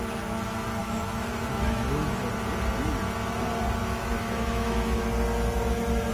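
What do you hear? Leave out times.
Small quadcopter drone flying close by.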